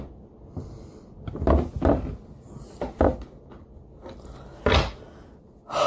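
Tarot cards being gathered and the deck knocked square on a wooden tabletop: about five sharp knocks at irregular intervals, then a short rasp of the cards near the end.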